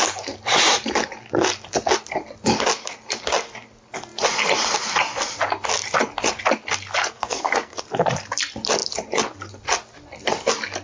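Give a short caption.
Close-miked chewing of fresh napa cabbage kimchi wrapped around boiled pork belly (bossam): a dense, irregular run of crisp crunches as the raw cabbage leaves are bitten and chewed.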